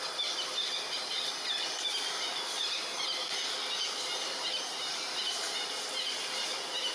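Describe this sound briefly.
Forest ambience.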